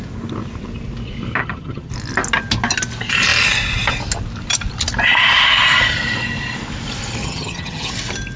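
Glasses and dishes clinking in a series of sharp clicks, then about a second of liquid being poured, over a steady low background rumble.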